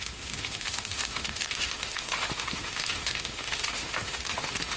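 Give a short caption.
Waste bins and their slatted bin shed burning hard, the fire crackling and popping continuously with many sharp, irregular snaps.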